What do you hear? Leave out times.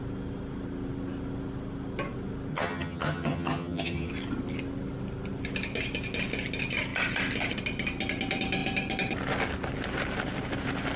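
Kitchen cooking clatter: a fork, a frying pan on a gas stove and a ceramic plate clinking and knocking, over a steady low hum.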